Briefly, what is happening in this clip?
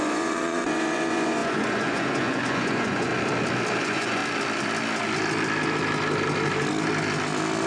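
Polaris Trail Boss 250's two-stroke single-cylinder engine running while the ATV is ridden.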